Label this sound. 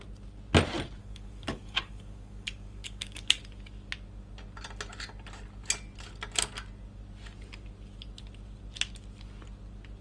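screwdriver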